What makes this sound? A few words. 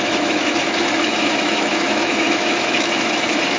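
metal lathe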